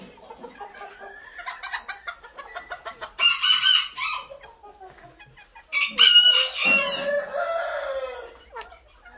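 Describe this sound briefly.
Roosters crowing again and again, about five loud crows, with quieter clucking calls between them.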